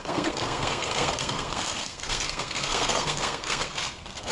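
Clear plastic cover film on a diamond painting canvas crinkling and rustling as it is handled and peeled back from the sticky canvas, with a louder crackle near the end.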